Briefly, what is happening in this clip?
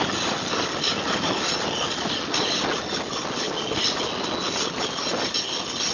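Riding on a motorcycle: wind rushing over the microphone, mixed with the motorcycle's engine running. It is a steady, loud noise with no clear engine note.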